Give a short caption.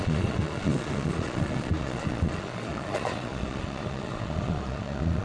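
A JR West local electric commuter train pulling out and accelerating.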